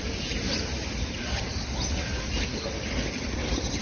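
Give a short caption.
Outdoor background noise: a steady low rumble with a faint hiss over it, and no distinct event standing out.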